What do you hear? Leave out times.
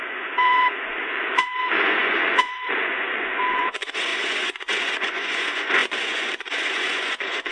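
CHU Canada shortwave time signal on 3330 kHz through the Tiemahun FS-089 radio's speaker.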